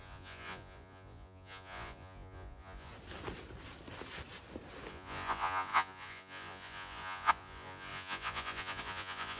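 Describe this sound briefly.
Hands rubbing and working a bundle of dry tinder, a crisp rustling scrape.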